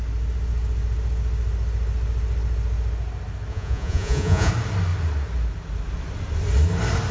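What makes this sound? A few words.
car exhaust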